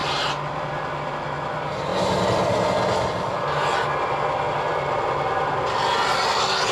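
Craftsman belt-and-disc sander running with a steady motor hum while wooden pieces are pressed against the sanding belt. The gritty sanding noise swells about two seconds in and again near the end.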